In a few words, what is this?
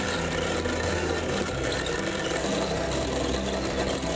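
hand blender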